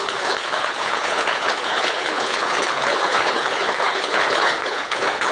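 Audience applauding, many hands clapping at once, easing off near the end.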